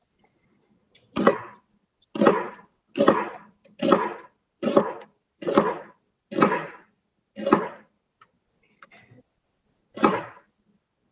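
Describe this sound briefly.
Large butcher knife slicing an onion into half-moons and knocking on a wooden cutting board.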